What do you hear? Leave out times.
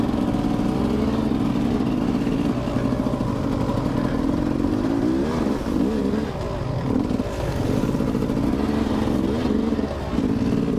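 Dirt bike engine revving up and down over and over, the throttle opened in short bursts and shut off again, as the bike picks its way at low speed up a rocky riverbed trail.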